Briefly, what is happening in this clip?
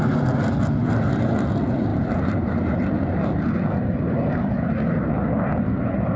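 McDonnell Douglas F-15C Eagle's twin Pratt & Whitney F100 turbofans at takeoff power as the jet climbs away after liftoff: a loud, steady jet rush.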